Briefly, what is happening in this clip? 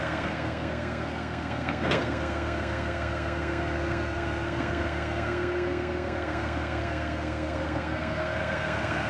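Diesel engine of a loaded Isuzu six-wheel dump truck pulling away.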